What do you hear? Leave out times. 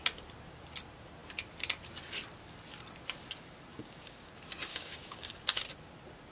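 Scattered light clicks, taps and rustles of hands handling small paper stickers and a roll of adhesive tape on a paper layout.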